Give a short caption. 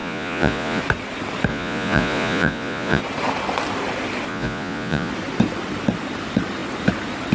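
Dry clay lumps being pounded with a long wooden pole.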